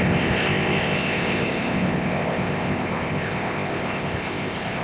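Steady low rumbling background noise with a faint hum, with no distinct events.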